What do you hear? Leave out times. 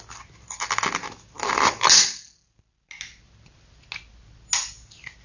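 Small plastic slime tub being opened: the lid crackles and scrapes as it is worked loose.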